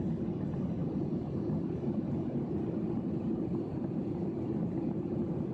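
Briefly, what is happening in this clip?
Steady low roar inside a jet airliner's passenger cabin in flight: engine and airflow noise, loud and unchanging.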